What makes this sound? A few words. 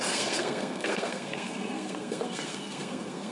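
paper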